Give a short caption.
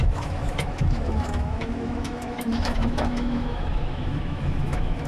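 Komatsu 931.1 forestry harvester working, heard from inside its cab: a steady machine rumble with hydraulics as the boom swings the harvester head.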